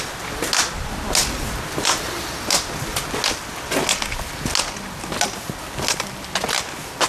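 Sharp, regular footsteps of someone walking along a wet station platform, about three steps every two seconds.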